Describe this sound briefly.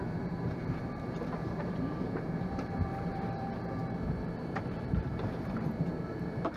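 Steady drone of an airliner cabin at the gate, its air-conditioning and onboard systems humming, with a few short knocks as carry-on bags are handled and stowed in the overhead bins.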